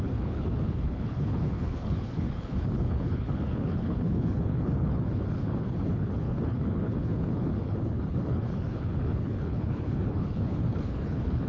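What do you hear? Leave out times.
Distant Boeing 737-800 jet engines on approach: a steady low rumble with no breaks.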